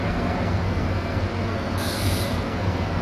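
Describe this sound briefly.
ADH11 diesel railcar running.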